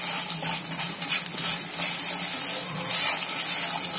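A silicone spatula stirs and scrapes chopped jaggery around a nonstick pan as it melts in ghee, with the jaggery sizzling.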